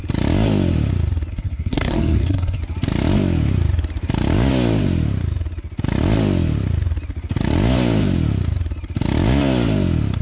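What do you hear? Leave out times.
Bajaj Dominar 400's single-cylinder engine revved through aftermarket slip-on exhausts, each throttle blip rising and falling in pitch. One rev through a chrome exhaust.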